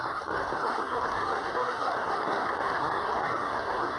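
Audience applauding steadily: a dense clatter of many hands clapping at once.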